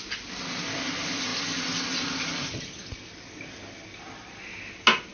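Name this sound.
cooking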